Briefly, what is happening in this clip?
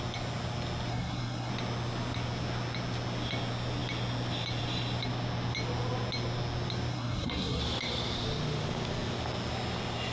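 Hand-crank tilt discharge of a Champion single-arm sigma blade mixer being turned to tilt its stainless steel mixing chamber.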